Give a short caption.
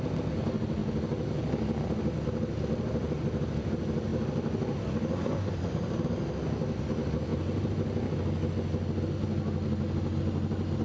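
Porsche 924, 944 and 968 four-cylinder engines idling and pulling away in slow succession as a line of cars creeps forward, with a steady mix of engine notes.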